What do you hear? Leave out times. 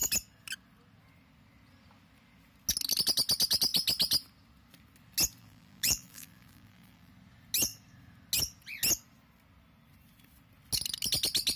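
Peach-faced lovebirds calling in the nest box.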